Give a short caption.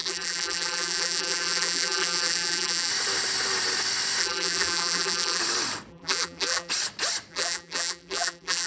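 Cordless drill drilling a hole through a metal washer.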